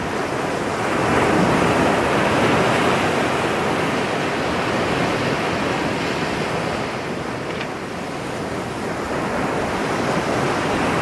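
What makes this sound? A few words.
ocean waves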